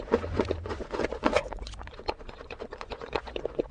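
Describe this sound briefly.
Close-miked chewing of soft chocolate pudding, played in reverse: a dense, continuous run of wet smacks and sticky mouth clicks.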